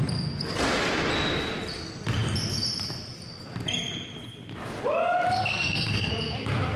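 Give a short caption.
Game sound from an indoor basketball court: a basketball bouncing on the hardwood floor in short sharp knocks among indistinct players' voices, in the echo of a large gym.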